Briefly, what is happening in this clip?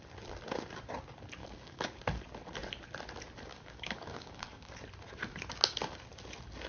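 Clear plastic wrapper around a stack of hard corn taco shells crinkling as it is pulled open, a run of irregular sharp crackles.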